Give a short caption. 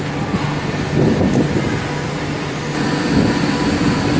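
Steady hum of a PKP Intercity Pendolino (ED250) high-speed electric train standing at the platform.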